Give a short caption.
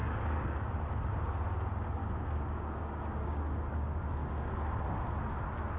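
Heavy rain pouring on a city street, a dense, steady hiss.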